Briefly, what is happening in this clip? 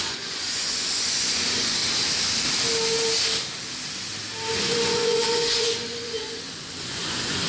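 Heavy diesel trucks coming slowly down a wet hairpin. A steady hiss of tyres on the wet road runs over the low engine sound, with several short sharp bursts.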